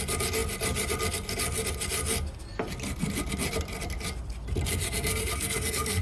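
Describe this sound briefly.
A hand wire brush scrubbing rust and grime off the lower end of a Mercedes W203 anti-roll bar link in rapid strokes, cleaning the corroded nut and threads before they are undone.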